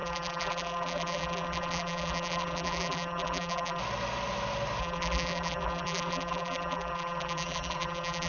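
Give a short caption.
Electric belt sander running steadily while a steel axe head, cut from a table saw blade, is pressed against the moving belt.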